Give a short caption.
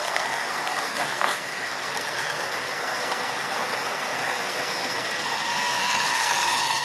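Model railway train running along the track: a steady mechanical rattle of wheels over rail joints with a running hum.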